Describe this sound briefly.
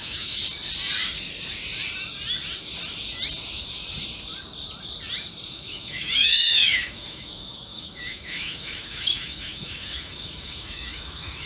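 Field ambience: a steady high-pitched chorus of crickets or similar insects.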